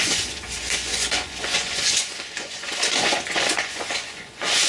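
Paper and plastic packaging rustling and crinkling in irregular bursts as it is handled, with a longer, louder rustle near the end.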